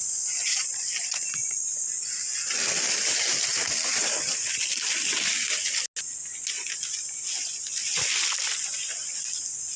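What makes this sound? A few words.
insects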